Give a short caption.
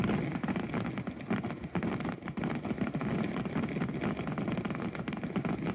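Daytime aerial fireworks: a dense, continuous crackle of many small shells bursting together.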